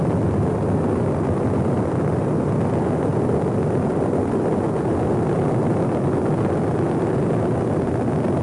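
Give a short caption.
Steady noise of a rocket's engines during launch and ascent.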